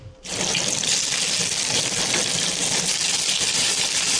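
Fish fillets sizzling in hot oil in a frying pan: a steady, dense hiss that starts suddenly about half a second in.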